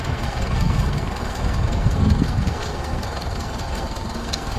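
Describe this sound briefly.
International 745 XL tractor's four-cylinder diesel engine running while blowing snow.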